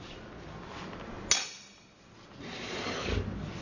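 Handling noise: a single sharp knock about one and a half seconds in, then a stretch of rubbing and shuffling.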